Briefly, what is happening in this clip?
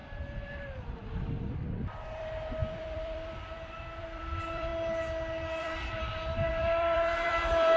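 Brushless 2080Kv outrunner motor of a Kyosho Jetstream 888VE RC speedboat, turning a two-blade 40 mm plastic propeller, whines at speed across the water.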